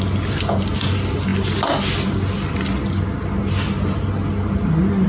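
Hands squishing and kneading a wet ground-beef and soaked-bread mixture in a plastic bowl: short wet squelches with a few light knocks against the bowl. A steady low hum runs underneath.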